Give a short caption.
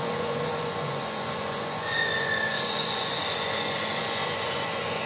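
Automatic-feeding CNC wood lathe running and cutting wood: a steady motor hum with whining tones.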